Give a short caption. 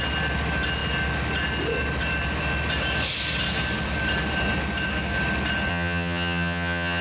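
Union Pacific diesel locomotives rumbling steadily past a grade crossing.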